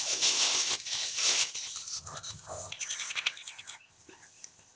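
Thin plastic bag rustling and crinkling as it is handled. A little past the middle comes a brief, rapid train of high ticks, about a dozen in half a second.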